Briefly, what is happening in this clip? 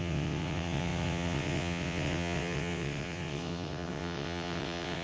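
Farm tractor diesel engines running steadily, with the engine note shifting up and down a few times as they work.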